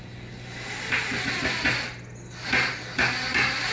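Cordless drill/driver with a Phillips bit driving a wood screw into pallet boards: a rising whir for about a second, then a few sharp knocks near the end.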